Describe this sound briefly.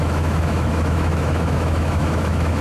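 A light airplane's piston engine and propeller running steadily in cruising flight, heard from inside the cabin as a loud, even, low drone with no change in pitch.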